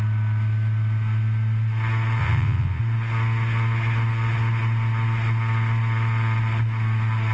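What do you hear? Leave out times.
Parkzone Bf 109 RC plane's electric motor and propeller droning steadily, heard from on board.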